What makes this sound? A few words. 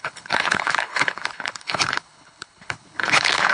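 plastic bag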